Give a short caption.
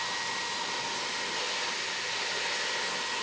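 Dyson cordless stick vacuum cleaner being used to dust out the inside of an open desktop PC case.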